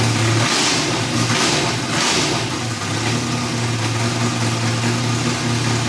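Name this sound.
race car engine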